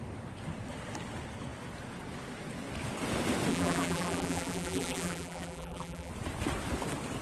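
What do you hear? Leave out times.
Ocean surf washing over a rocky shore of boulders and cobbles.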